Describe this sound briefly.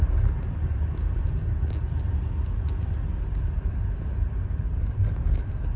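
Road and engine noise inside a moving car's cabin: a steady low rumble.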